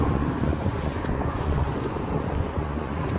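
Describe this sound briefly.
Steady outdoor background noise: wind on the microphone with a low rumble, and no distinct events.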